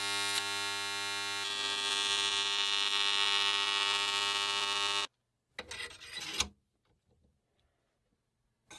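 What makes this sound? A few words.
TIG welder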